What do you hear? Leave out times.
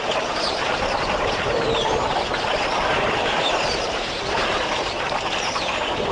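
Many wild birds chirping and calling throughout, some high and quick, some lower, over a steady background hiss.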